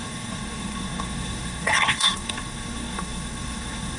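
Three quick, hard clicks about two seconds in, the last the loudest: a watercolour paintbrush knocking against a hard surface while paint is flicked and picked up.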